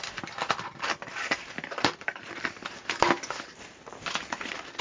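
Cardboard shipping box being opened by hand: packing tape cut and pulled off, flaps opened and packing paper rustling, in a run of short clicks and rustles with a louder rustle near the end.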